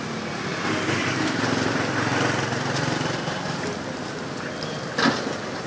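Youtiao dough sticks sizzling in a large wok of hot oil as they are turned with long chopsticks, over an engine running steadily. A single short knock a little past five seconds in.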